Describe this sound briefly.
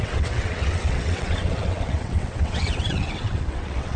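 Wind noise on the microphone, a steady low rumble, over the faint whine of electric RC crawler trucks (Traxxas TRX-4 '79 Bronco and Redcat Gen7 Pro) driving.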